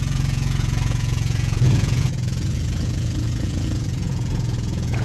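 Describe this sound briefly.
Engine of a bangka outrigger boat running steadily, an even low hum with fast regular pulsing.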